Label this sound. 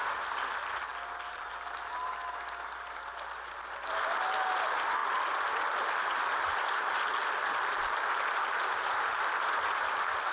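audience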